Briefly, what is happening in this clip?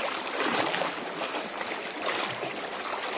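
Irregular splashing and sloshing of river water over the steady rush of the flowing stream.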